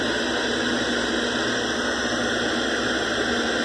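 A switched-on 1986 Montgomery Ward 13-inch colour CRT television giving a steady hiss with a low hum underneath.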